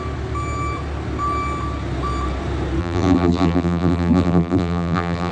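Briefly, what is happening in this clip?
New Holland backhoe loader's diesel engine running under work, with its reversing alarm beeping steadily in several stretches.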